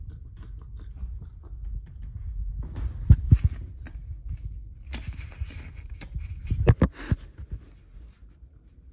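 Handling noise from a hand-held phone: low rumble and rustle as it rubs against a sweater, with a few sharp knocks about three and six and a half seconds in, dying down near the end.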